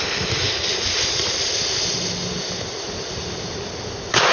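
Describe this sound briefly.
Comet Super Böller 1 firecracker.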